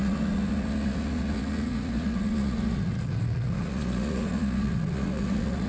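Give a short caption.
Snowmobile engine running under way, its note dropping and climbing back several times as the throttle is eased and reopened.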